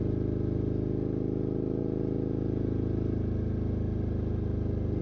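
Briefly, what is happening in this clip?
2014 Suzuki V-Strom 1000 ABS's V-twin engine running steadily through an aftermarket LCI twin-end carbon exhaust, its pitch shifting slightly a few times.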